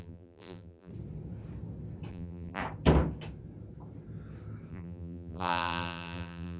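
Knocks and thumps of things being handled and set down in a small room, the loudest a heavy thump about two and a half seconds in, then a brief rustle of fabric near six seconds, over a steady low hum.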